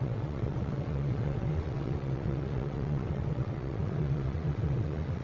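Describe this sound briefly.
Inside a car's cabin.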